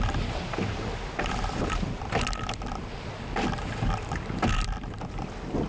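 Open canoe pushing through choppy lake waves: water slapping and splashing against the hull about once a second, the strongest hits about two and a half and four and a half seconds in, over a steady rush of water.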